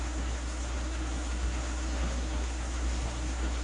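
Aquarium aeration running: a steady low hum with an even hiss, as air bubbles stream up through the tank water.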